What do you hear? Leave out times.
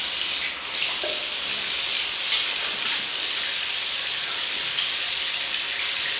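Bathroom tap running steadily into a sink while hands are washed under it, rinsing off body oil.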